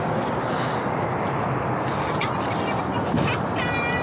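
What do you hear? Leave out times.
Microfiber towel wiping rubbing alcohol over a carbon fiber car hood: faint soft swishes over a steady background hum.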